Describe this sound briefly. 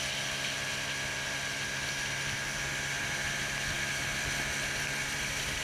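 Minn Kota electric trolling motor running steadily as it pushes a small boat, a constant hum made of several steady tones.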